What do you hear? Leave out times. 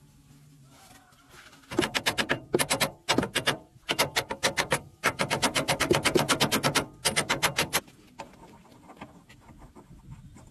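Hand tools on a truck's underside.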